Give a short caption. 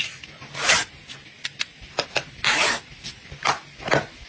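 Small plastic cosmetic bottles and caps being handled and set down: a series of sharp clicks and taps.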